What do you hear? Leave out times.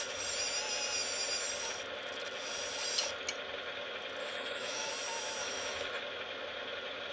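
Electric hydraulic pump of an RC scale Bobcat compact track loader running steadily with a high whine, its pitch rising and falling in short glides as the arm and grapple move.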